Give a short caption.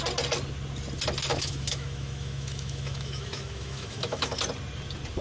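Low steady hum of a ballast cleaning machine's diesel engine running.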